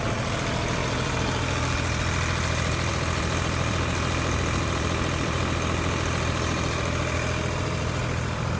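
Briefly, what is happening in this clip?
Mobile seed cleaner running under load while cleaning hemp seed, with its screens, suction fans and auger all going. The sound is a loud, steady mechanical drone with a strong deep hum.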